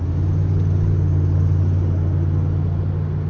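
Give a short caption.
Low, steady hum and rumble of a hybrid car heard from inside the cabin while it speeds up from about 17 to 26 mph.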